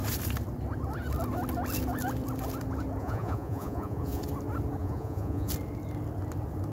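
Young guinea pigs squeaking in a quick series of short rising notes, about three or four a second, which stop about five seconds in. Scattered sharp clicks of pellets being crunched as they eat, over a steady low rumble.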